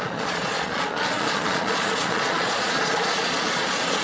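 Hand-cranked, geared centrifugal blower on a coal forge, spun steadily: a steady whir and rush of air blown up through the bottom of the forge, with a faint steady hum.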